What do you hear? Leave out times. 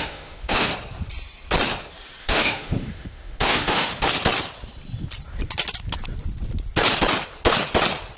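Semi-automatic pistol shots fired in quick pairs and short strings.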